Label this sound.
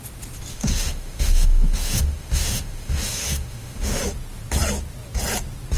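toy knife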